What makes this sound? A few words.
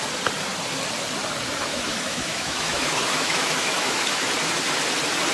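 stream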